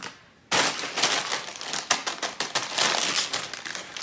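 Plastic Ruffles potato-chip bag crinkling as it is handled, starting suddenly under a second in as a dense run of crackles.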